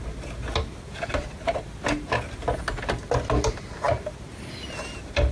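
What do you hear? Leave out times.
Scattered light clicks and taps of sheet metal and plastic as an oscilloscope's metal power-supply assembly and its cables are handled and seated back into the plastic case, with stretches of soft low handling noise.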